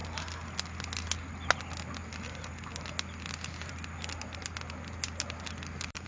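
Charcoal embers crackling, with irregular sharp pops over a steady low hum; the loudest pops come about one and a half seconds in and near the end.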